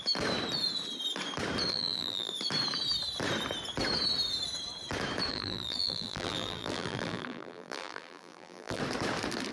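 Fireworks firing shot after shot, each a sharp bang with a short falling whistle, about one and a half a second. The whistling shots stop about seven and a half seconds in, and after a short lull a dense run of crackling bangs starts.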